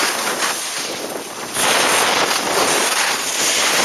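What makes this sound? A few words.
skis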